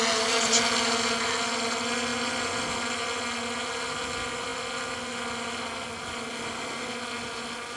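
DJI Mavic Air 2 quadcopter's propellers buzzing at a steady pitch, growing gradually fainter as the drone flies away.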